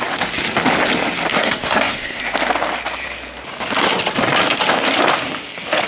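Mountain bike tyres crunching and scraping over loose dirt and stones, in an irregular string of crunches that is loudest a little past the middle.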